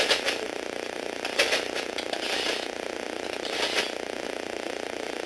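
Plastic gears and tracks of a motorised Lego Technic tracked bulldozer clattering in short bursts of rapid clicks as the model drives and turns. The first burst, right at the start, is the longest, and three shorter ones follow over the next four seconds.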